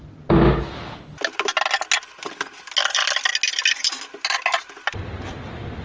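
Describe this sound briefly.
A few knocks and a heavy thump.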